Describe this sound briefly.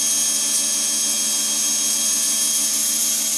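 WAP EcoFit 2200 electric pressure washer running steadily under load. Its motor and pump hum beneath the loud hiss of water spraying from the fan nozzle.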